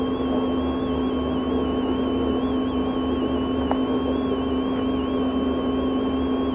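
Steady electrical hum from an old videotaped broadcast's sound track: a low held tone with fainter higher tones, the highest wavering slightly in pitch, over a low pulsing throb. One faint click comes about halfway through.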